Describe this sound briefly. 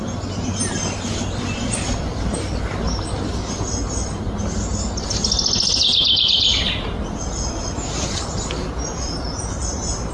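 Birds singing and calling.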